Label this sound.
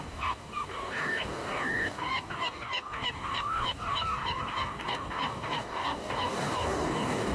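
geese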